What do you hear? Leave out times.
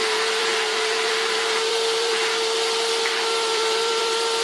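NutriBullet RX blender motor grinding almonds and oil into almond butter in the short cup.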